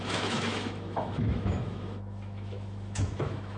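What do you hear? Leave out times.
Kitchen cupboard doors opening and closing and dishes being handled: a scattering of knocks, clinks and a brief scrape over a steady low hum.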